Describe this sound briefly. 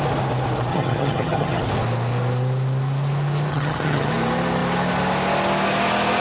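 Pickup truck's engine under hard driving on a race track, heard from the truck bed.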